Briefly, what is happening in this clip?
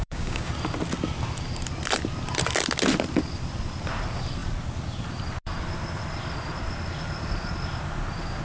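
Cooked king crab leg shells cracking and snapping in sharp clicks as they are broken apart and peeled by hand.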